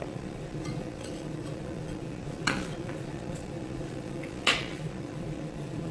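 Two sharp clinks of metal kitchen tools, about two seconds apart, with a few faint ticks before them, as boiled eggs are pressed through a hand-held metal grid chopper into a plastic bowl and halved with a knife. A steady low hum runs underneath.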